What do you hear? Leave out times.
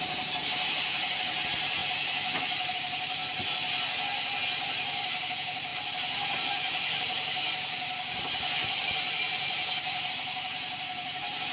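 Sawmill band saw running with a steady whine while its blade rips a small green log lengthwise into boards. A high hiss from the cut comes and goes several times as each pass through the wood starts and ends.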